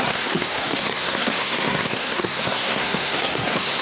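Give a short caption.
Steady rain falling.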